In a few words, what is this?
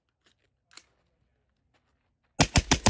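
gunshot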